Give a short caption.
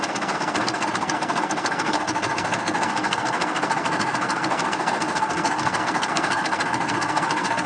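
Coal-fired live-steam miniature Mogul locomotive running at speed, heard from on board: a fast, even mechanical clatter of exhaust beat and wheels on the rails that holds steady throughout, as it builds momentum for a gradient.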